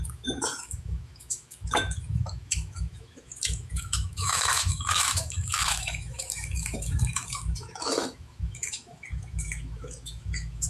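Crunching and chewing of crispy fried chicken skin: a run of sharp crackly bites, loudest from about four to five and a half seconds in.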